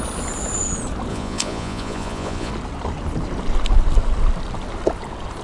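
Strong wind on the microphone over choppy lake water, with gusts growing louder about three and a half seconds in. A single sharp click comes about one and a half seconds in.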